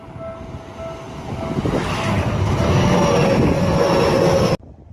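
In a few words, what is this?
train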